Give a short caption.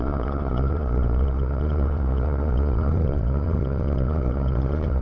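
Off-road trail motorcycle engine running steadily as it is ridden along a rough track.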